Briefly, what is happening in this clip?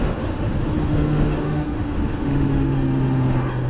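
Motorcycle with an aftermarket Akrapovic exhaust running at road speed, heard from the rider's seat with wind rushing over the microphone.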